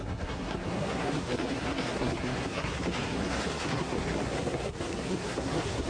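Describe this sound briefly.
Steam-hauled passenger train running, heard from a carriage window: steady rolling noise of wheels on the rails.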